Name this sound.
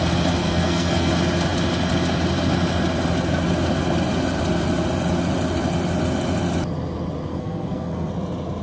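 combine harvester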